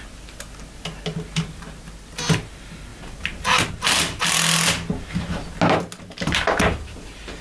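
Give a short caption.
Cordless power driver running in short bursts to drive home a screw that holds the mower's drive-belt tension.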